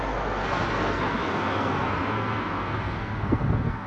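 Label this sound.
steam locomotive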